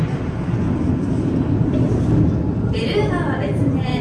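Indistinct chatter of many people over a steady low rumble of hall noise, with one voice rising more clearly about three seconds in.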